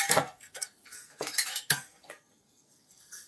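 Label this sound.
power tool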